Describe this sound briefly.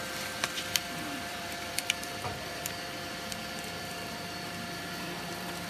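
Hydraulic baler pressing aluminium cans.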